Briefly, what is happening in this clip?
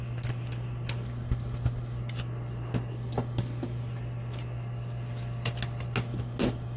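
Small clicks and knocks of hands handling a circuit board with a metal faceplate and setting knobs and a hex driver down on a work mat.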